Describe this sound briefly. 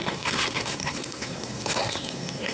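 Domestic goose pecking at and shoving a phone about on a nest of twigs and bark: scattered sharp taps and clicks of bill on phone, with twigs rustling and cracking.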